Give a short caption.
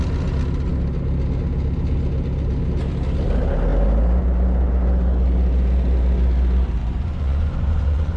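2006 Bobcat S205 skid steer's diesel engine running steadily, heard from inside the cab.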